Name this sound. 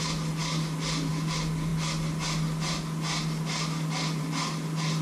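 kitchen utensil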